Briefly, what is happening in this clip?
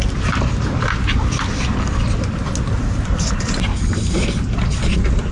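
A camera rig being hoisted out of a concrete pit: scattered handling clicks and knocks over a steady low rumble on the microphone.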